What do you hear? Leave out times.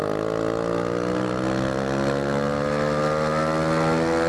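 Dafra Zig 100 scooter engine running loud through a bare exhaust pipe, its muffler end-piece broken off. The engine note holds mostly steady, sags and climbs back a few times as the throttle is eased and opened.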